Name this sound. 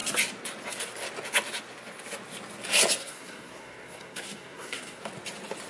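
kitten scratching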